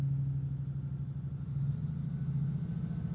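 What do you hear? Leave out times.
Class 156 Sprinter diesel multiple unit heard from inside the passenger saloon: a steady, loud low drone from its underfloor Cummins diesel engine and running gear as the train moves.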